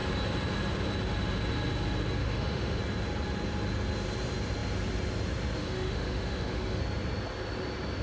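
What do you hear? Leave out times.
Siemens SC-44 Charger diesel-electric locomotive pushing a passenger train away from the station.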